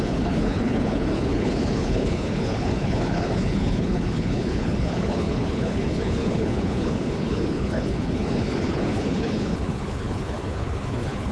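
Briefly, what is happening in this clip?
Jet airliner's engines at takeoff power.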